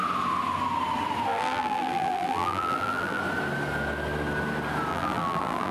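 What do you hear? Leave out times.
2005 Seagrave Marauder II fire engine's siren wailing.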